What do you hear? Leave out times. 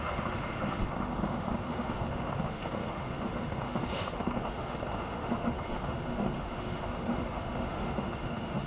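Milk and crumbled cottage cheese boiling in a pot on a gas stove, a steady bubbling hiss.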